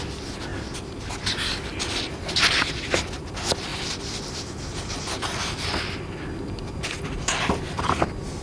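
Pages of a paperback book being leafed through: faint, irregular paper rustles and flicks over a low room hum.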